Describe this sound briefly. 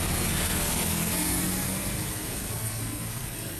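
Road traffic passing close by.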